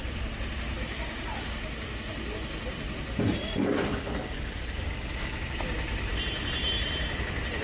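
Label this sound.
electric drill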